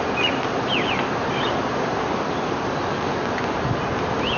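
A small bird chirping a few short rising and falling notes, over a steady soft hiss of light drizzle.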